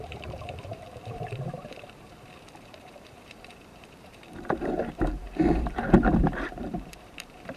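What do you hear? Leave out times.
Water sloshing and bubbling around an underwater camera as a spearfisherman swims and dives, in irregular bursts mixed with sharp clicks and knocks.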